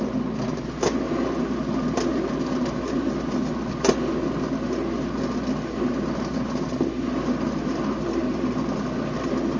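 Topwit glass electric kettle heating water near the boil: a steady rumble of bubbling water, with a few sharp ticks, the loudest about four seconds in.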